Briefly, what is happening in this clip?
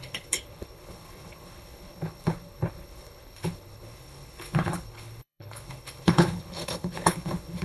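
Steel bar clamps being handled around a wooden plane body, giving metal clinks and knocks.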